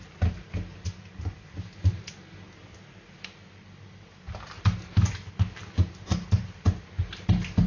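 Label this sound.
dough patting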